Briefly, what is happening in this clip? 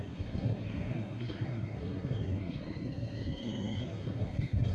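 Steady low rumbling outdoor background noise.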